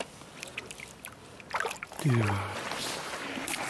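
Shallow lake water lapping and sloshing at the shoreline, with faint clicks. One short voice exclamation with a falling pitch a little after two seconds in.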